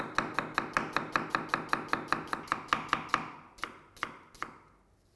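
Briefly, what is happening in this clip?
Knife slicing a red onion finely on a wooden chopping board.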